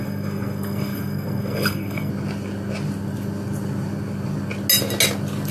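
Metal forks clinking on a plate of food: a few faint taps, then two sharp clinks about four and a half seconds in, over a steady low hum.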